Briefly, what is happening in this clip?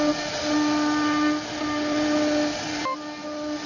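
CNC router carving wood: its spindle gives a steady whine over a rushing cutting noise, the whine dropping out and returning several times as the bit works.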